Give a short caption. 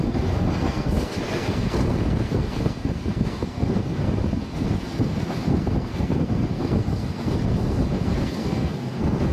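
PT INKA-built passenger coach running along the track at speed, heard from aboard.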